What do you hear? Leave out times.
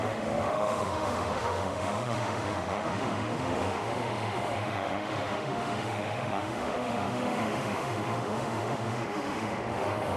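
Motocross sidecar outfits racing, their engines revving up and down over and over as they accelerate, corner and jump, with no let-up.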